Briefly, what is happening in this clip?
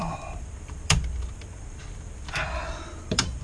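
A handful of sharp clicks and taps from hand tools and metal parts on an LCD monitor's opened metal chassis.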